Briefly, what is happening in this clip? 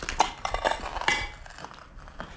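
Footsteps crunching over broken tiles and rubble, with irregular crackles and scrapes of debris underfoot.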